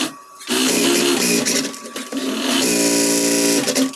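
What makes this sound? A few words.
sewing machine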